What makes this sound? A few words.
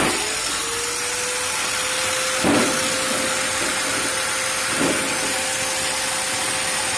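angle grinder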